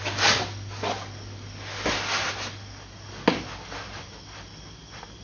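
A few short rustles and scrapes and one sharp tap just after three seconds in, from a person moving and handling things, over a steady low hum.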